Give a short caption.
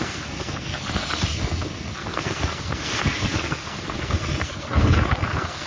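Wind buffeting the microphone and water rushing past the hull of an inflatable boat running over open sea.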